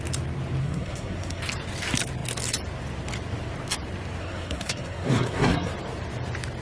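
Fingers handling and peeling a small planner sticker off its plastic backing: faint scattered crinkles and clicks, then two soft rustles about five seconds in as it is pressed onto a paper page. A steady low hum runs underneath.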